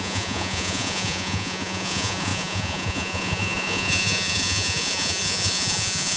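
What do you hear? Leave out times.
Double-stack intermodal freight cars rolling past on a sharp curve: a steady rumble of steel wheels on rail.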